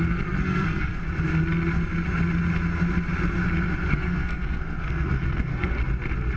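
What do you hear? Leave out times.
1995 Polaris Indy 500 snowmobile's two-stroke twin engine running under way, its pitch dropping and rising as the throttle changes.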